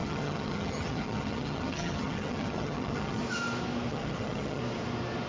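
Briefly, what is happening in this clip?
Waratah A-set double-deck electric train standing at the platform with doors open, its onboard equipment humming steadily.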